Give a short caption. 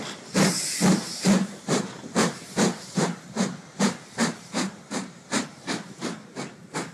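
LMS Stanier 'Mogul' 2-6-0 steam locomotive No. 42968 starting away with a train: steam hissing.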